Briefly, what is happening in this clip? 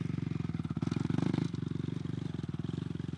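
Motocross dirt bike engines revving hard and backing off again and again as the riders accelerate out of turns and over jumps, the pitch repeatedly rising and falling.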